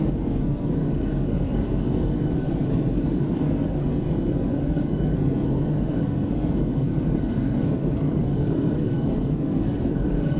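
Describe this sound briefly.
Steady cabin roar inside a Boeing 737-700 on descent: the wing-mounted CFM56-7B jet engine and the airflow over the fuselage. A faint high whine comes and goes over the deep, even rumble.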